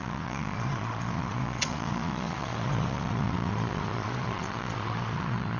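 Steady background rumble of road traffic from a nearby main road, with a low hum running under it and one faint sharp click about two seconds in.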